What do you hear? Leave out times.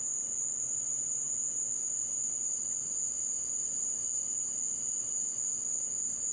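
Night insect chorus trilling steadily at a high pitch.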